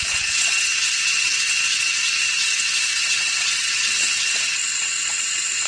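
Steady outdoor insect chorus with a constant high-pitched tone; a second, higher tone joins about four and a half seconds in. Under it runs a soft hiss of water trickling in a small muddy field channel, with faint scrapes of hands working wet soil.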